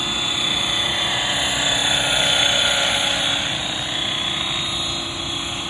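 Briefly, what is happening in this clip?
Radio-controlled MD500 scale model helicopter in flight: a steady whine of its motor and rotors.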